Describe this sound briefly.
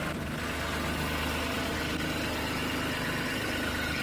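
Kubota B2230 compact tractor's three-cylinder diesel engine idling steadily.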